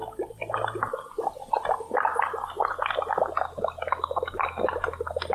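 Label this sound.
gas bubbling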